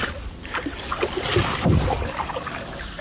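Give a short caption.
Wooden canoe paddles pulling through calm water.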